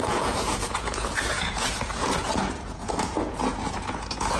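A cardboard box being handled and its flap opened: a run of short scrapes, taps and rustles of card.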